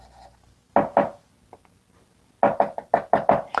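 Chalk tapping on a chalkboard, dotting a vertical line: two taps about a second in, then a quick run of about eight taps near the end.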